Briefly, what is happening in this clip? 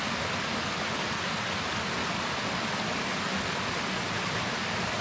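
Mountain river flowing: a steady, unbroken sound of running water.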